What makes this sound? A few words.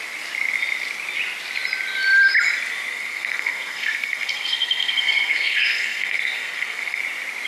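birds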